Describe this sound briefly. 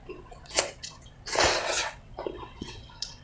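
Close-up mouth sounds of a person eating instant noodles and roast chicken: wet chewing and smacking.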